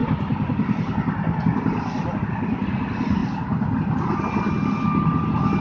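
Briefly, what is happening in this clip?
Street traffic: a heavy vehicle engine running with a steady, rapidly pulsing rumble.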